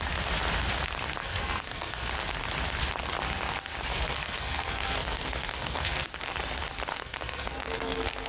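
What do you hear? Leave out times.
Steady rain, with many sharp drop clicks over a low rumble.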